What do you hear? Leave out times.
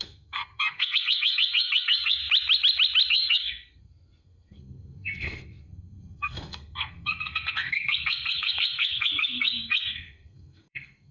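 Olive-winged bulbul singing.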